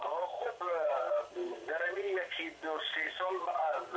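A person speaking continuously over a narrow, telephone-like line that sounds thin, with no high end.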